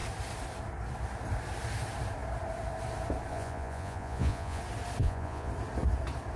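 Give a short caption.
Bedding and cushions being handled and folded: fabric rustling with a few dull knocks.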